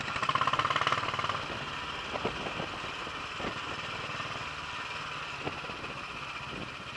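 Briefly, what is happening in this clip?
Royal Enfield single-cylinder motorcycle engine running steadily as the bike rides downhill, heard from the rider's seat.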